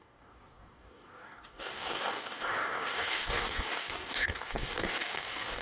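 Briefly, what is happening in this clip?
Rapid steps through dry leaf litter and brush: loud rustling and crunching with sharp twig snaps.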